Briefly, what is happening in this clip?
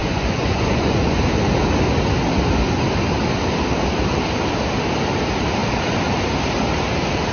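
Ocean surf breaking on a sandy beach.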